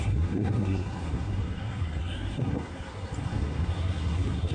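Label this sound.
traffic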